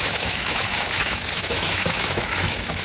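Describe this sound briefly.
Food frying in hot oil: a steady sizzle thick with small crackles.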